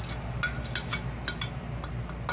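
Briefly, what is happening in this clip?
Nylon spatula scraping chopped vegetables off a plate into a stainless steel mixing bowl and stirring, with scattered light clicks and taps.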